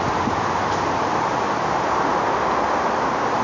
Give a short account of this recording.
Sounds of passing traffic from footpath inside roundabout at junction 29 of the M1 motorway